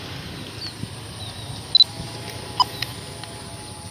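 Outdoor ambience: a faint low rumble from the distant passing train, with a steady high insect whine. One short, sharp chirp about two seconds in.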